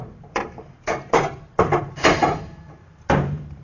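Sheet metal plate and a steel pry bar knocking and clanking as the plate is worked into position against the panel: a string of sharp separate knocks, the loudest about two and a quarter seconds in, ringing briefly.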